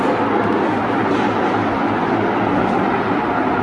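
A steady background rushing noise with a low hum under it, unchanging throughout.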